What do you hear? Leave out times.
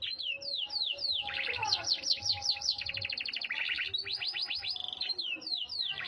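Yorkshire canary singing.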